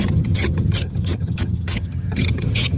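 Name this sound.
ratchet wrench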